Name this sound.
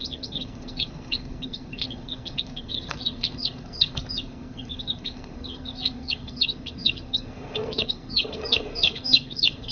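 chick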